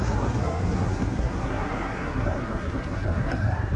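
Outdoor background of low wind rumble on the microphone and distant traffic, with a faint tone slowly rising and falling twice and a voice coming in faintly near the end.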